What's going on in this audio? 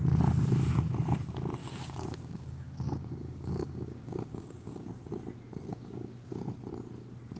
Sound effects > Animals
House Cats - Tom Cat, Purr
Tom cat purrs.
cat, kitty, pet-cat, purr, purring, tom-cat